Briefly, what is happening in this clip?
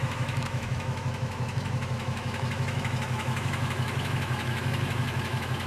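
A 1966 Ford Mustang's 289 V8 idling steadily through its dual exhaust.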